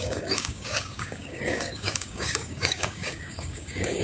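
Handling noise close to the microphone: irregular light clicks and rustling over a low rumble.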